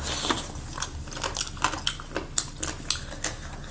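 Close-up eating sounds from a mukbang: a run of quick wet clicks and smacks from chewing, several a second, over a steady low hum.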